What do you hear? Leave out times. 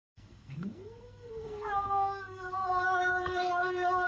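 A cat yowling in long, drawn-out calls.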